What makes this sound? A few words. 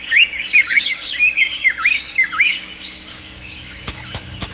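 birds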